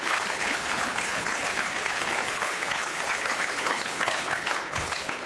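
Audience applauding: many people clapping steadily in a large hall.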